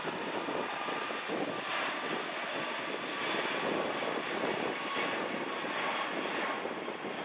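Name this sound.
jet engine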